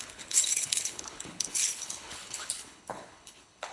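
A pet dog's noises among short bursts of light jingling and rustling.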